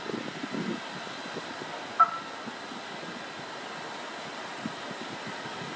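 Steady outdoor rumble and hiss beside the railway, with a single short, sharp chirp about two seconds in.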